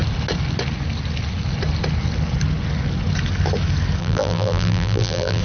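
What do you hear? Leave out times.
Potato and egg curry sizzling and bubbling in a steel karahi over a wood fire.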